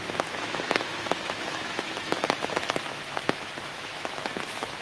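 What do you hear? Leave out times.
Steady rain falling through tree foliage, a constant hiss with many sharp taps of single drops landing close by.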